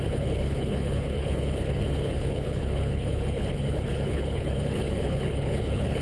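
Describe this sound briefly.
Helicopter in flight, heard from inside the cabin: the engine and main rotor make a steady, unbroken drone with a deep hum.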